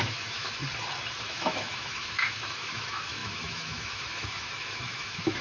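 Prawns and garlic sizzling steadily in oil in a frying pan, with a few short sharp clicks and pops over the hiss.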